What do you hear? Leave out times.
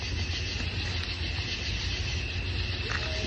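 Night-time insect chorus: a steady, high, continuous trilling with a fast pulsing texture, over a low rumble.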